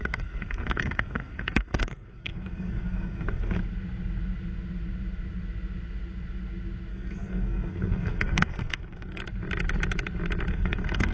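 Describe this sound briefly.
Car driving on wet city streets, heard from inside the cabin.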